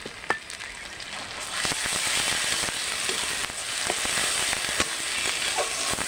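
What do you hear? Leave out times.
Mustard oil sizzling in a metal karahi as a wet paste of ground helencha greens fries on top of onion, garlic, ginger and green chilli, and is stirred in with a metal spatula.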